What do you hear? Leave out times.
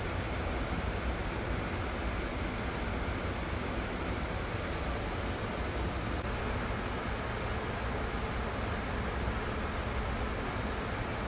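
Steady rushing background noise on a Boeing 787 flight deck, the roar of air conditioning and airflow.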